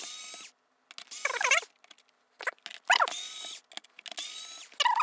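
Small cordless electric screwdriver whirring in short runs, about five bursts of roughly a second each, backing screws out of a Nerf blaster's plastic shell. Each run carries high, wavering squeaks as the screws turn in the plastic.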